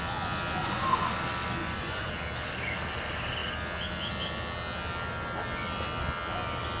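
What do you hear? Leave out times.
Electric hair clippers buzzing steadily as they shave long hair off a man's head.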